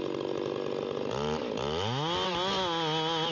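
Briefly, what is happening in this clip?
Ported and tuned Stihl MS660 two-stroke chainsaw running at high revs while cutting through a log, its pitch steady under load.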